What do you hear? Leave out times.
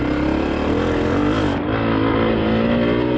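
2023 Honda CRF250F's single-cylinder four-stroke engine running while the bike is ridden, its revs rising and falling with the throttle and gear changes.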